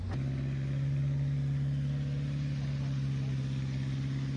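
Off-road 4x4 engine running under load at steady revs, holding one even note. There is a single sharp click about a third of a second in.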